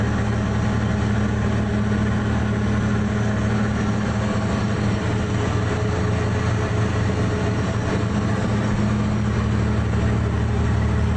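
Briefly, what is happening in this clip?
Fishing boat's engine running steadily at a constant speed, a loud, even low hum with no change in pitch.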